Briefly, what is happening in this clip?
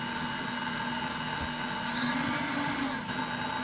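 Electric stand mixer running steadily, its motor humming as it kneads bread dough.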